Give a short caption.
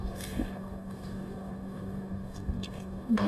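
Plastic spatula scraping and stirring thick, freshly blended hummus in a stainless-steel food processor bowl: faint, soft squishing and scraping.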